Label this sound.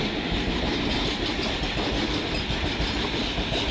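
freight train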